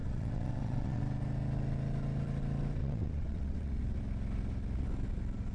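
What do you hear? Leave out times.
Harley-Davidson Street Glide's V-twin engine pulling away and accelerating through the gears.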